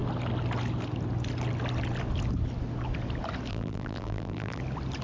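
Water splashing and dripping as the Oru Inlet folding kayak is paddled, many small irregular splashes and drips over a low steady hum, with a dull thump about halfway through.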